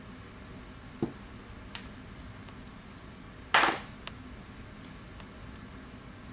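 Light clicks and taps of small steel parts handled as vanes are fitted into the slotted rotor of a pneumatic tool's air motor, with one louder, brief noise about three and a half seconds in. A steady low hum runs beneath.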